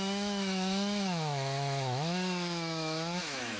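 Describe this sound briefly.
Chainsaw running hard and cutting into a white oak trunk. Its pitch keeps dipping and recovering as it bogs down in the cut.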